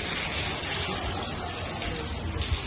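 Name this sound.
water splashing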